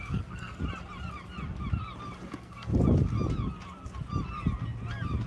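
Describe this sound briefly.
A flock of birds calling continuously, with many short overlapping calls.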